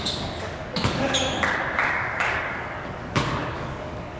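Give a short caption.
Basketball game on a wooden gym floor: a ball bouncing as it is dribbled, repeated short high sneaker squeaks, and players' voices calling out.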